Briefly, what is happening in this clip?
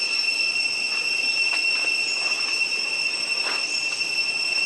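Steady, unbroken high-pitched drone of insects, one constant tone with a fainter higher one above it, and a few faint clicks scattered through it.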